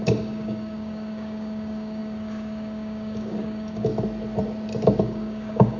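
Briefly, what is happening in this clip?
Plastic Lego pieces clicking as they are handled and pressed together.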